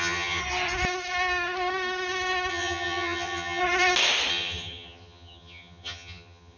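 A mosquito's steady high whine, cut off about three and a half seconds in by a single sharp hand clap that swats it. A couple of faint taps follow.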